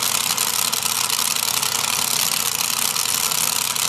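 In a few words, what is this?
truck engine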